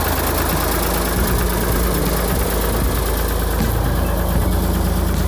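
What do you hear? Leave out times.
Ford 535 backhoe's engine idling steadily.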